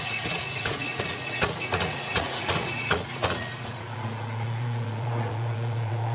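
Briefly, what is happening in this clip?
A small motorized mechanism in a model oil-field diorama clicking rapidly and irregularly, with a faint whine, over a steady low hum.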